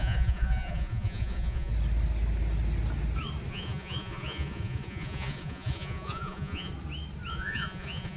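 Songbird calling: two runs of quick, high, repeated chirps, about four and then about six, with lower warbling notes between them. A low rumble underneath drops away about two and a half seconds in.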